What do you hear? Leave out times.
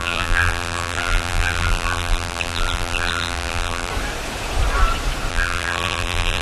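Birds calling.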